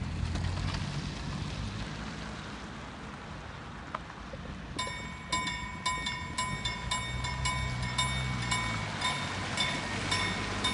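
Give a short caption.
Car tyres hiss over a wet road and engines hum as traffic passes.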